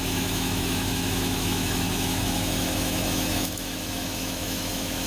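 Steady whirring of a motor-driven machine with a hum under it, dropping a little in level about three and a half seconds in.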